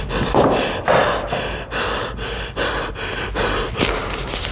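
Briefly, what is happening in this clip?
A man breathing heavily, in a series of gasps.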